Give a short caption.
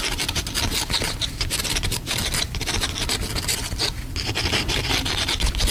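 Pen writing on paper: quiet, quick scratching strokes in a continuous run, broken by brief pauses.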